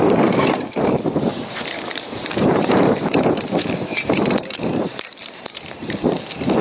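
Aerosol spray paint cans hissing in short passes over the paper, mixed with uneven gusts of wind buffeting the microphone and a few sharp clicks.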